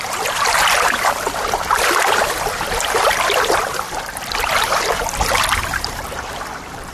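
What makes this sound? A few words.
water lapping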